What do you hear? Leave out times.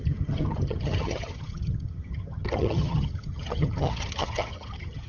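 Water splashing with irregular knocks against a small boat as a hooked tigerfish is fought and brought in on a fly rod.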